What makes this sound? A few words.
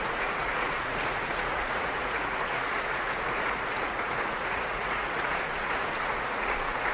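applause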